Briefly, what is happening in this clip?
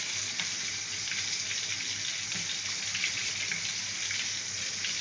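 Steady hiss with faint crackles from a large aluminium pot of sautéed vegetables and meat on the stove as water is poured in from a plastic bottle and stirred with a ladle.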